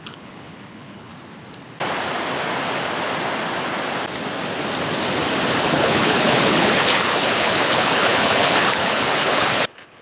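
Loud, steady rushing of a fast mountain creek close by. It cuts in abruptly about one and a half seconds in, grows louder partway through, and stops abruptly near the end.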